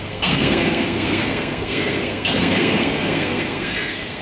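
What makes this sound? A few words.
metal banging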